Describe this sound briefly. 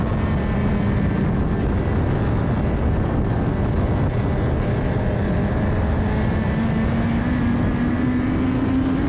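USAC midget race car's four-cylinder engine at racing speed, heard from the cockpit.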